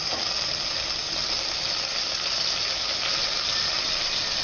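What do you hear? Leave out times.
Onions and minced mutton sizzling steadily in hot oil in a pressure cooker pot.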